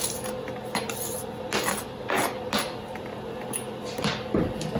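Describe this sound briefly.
A kitchen knife scraping and tapping chopped cilantro off a cutting board into a glass bowl: a string of sharp, irregular clinks and taps of blade on board and glass.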